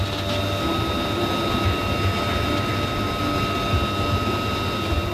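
Steady whine and rumble of a UH-1Y Venom helicopter's twin turboshaft engines and rotor, heard from inside the cabin. Several high steady whine tones sit over a low rumble.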